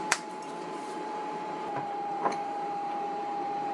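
Steady hum of a running kitchen appliance, with one sharp click about a third of a second in and a softer one about two and a half seconds in, as kitchen items are set down or touch a ceramic bowl.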